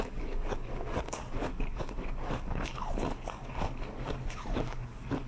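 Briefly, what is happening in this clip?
A mouthful of shaved ice being chewed close to the microphone.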